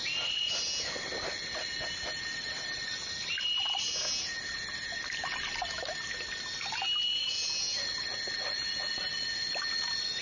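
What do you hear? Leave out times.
Water swishing and splashing in a gold pan as it is swirled and dipped in a shallow stream, washing off the light sand to leave black sand and gold flakes.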